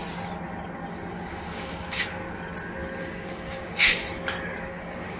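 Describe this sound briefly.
Outdoor ambience.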